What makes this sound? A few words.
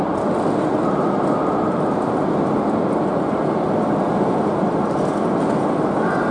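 train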